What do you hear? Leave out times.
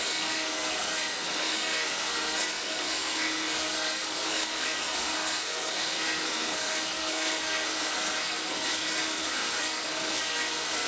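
Elio Valeri 4M/65E wood copy lathe working spinning wooden blanks: a steady hissing scrape of wood being abraded, over a faint machine hum that drops in and out.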